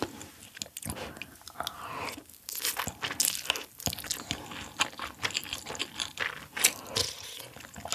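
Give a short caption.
Close-miked eating sounds: wet chewing and biting with many sharp clicks, mixed with utensil scrapes.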